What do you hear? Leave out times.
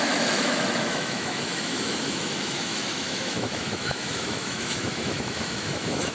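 Freight train passing close by.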